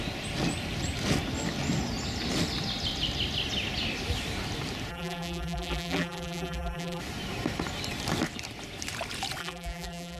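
Waterside ambience. A small songbird sings a fast trill that falls in pitch over a few seconds. Later a few sharp knocks and a splash come as a fish swirls at the surface beside the float.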